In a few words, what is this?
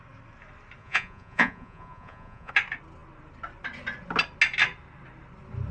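wrench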